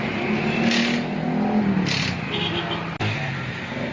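Passing road traffic: motor scooter and car engines, one engine's pitch rising and then falling as it goes by, with two short hisses about a second apart.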